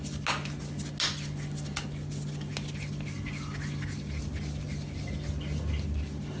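Hands sprinkling flour onto a marble worktop, with two sharp taps about three quarters of a second apart near the start and a smaller one just after. Then faint soft rubbing of hands working a piece of dough, over a low steady hum.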